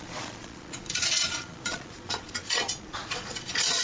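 A few short, sharp clinks and knocks of hard objects being handled, about four scattered hits with the loudest near the end.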